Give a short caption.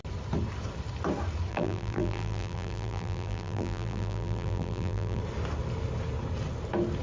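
Wooden spoon stirring and scraping a thick curry paste around a hot pan, with irregular knocks of the spoon against the pan over a steady sizzle as the paste cooks down.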